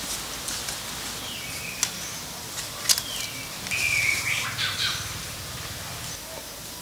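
Birds chirping: a short whistled call about one and a half seconds in and a louder, longer one with falling notes about four seconds in. Two sharp knocks of bamboo poles being handled, about two and three seconds in.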